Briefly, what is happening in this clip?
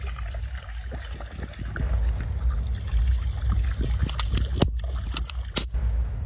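Muddy water sloshing and trickling as plastic toy guns are moved about in a shallow puddle, over a steady low rumble.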